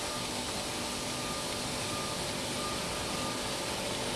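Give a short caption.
Electrostatic powder-coating gun spraying polyester top-coat powder: a steady rushing hiss of air and powder with a steady machine hum underneath, unchanging throughout.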